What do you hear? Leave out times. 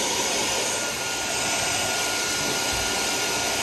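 Dyson vacuum cleaner running steadily, an even hiss of rushing air.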